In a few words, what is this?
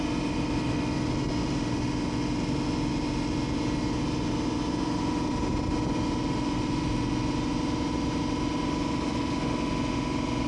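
boat engine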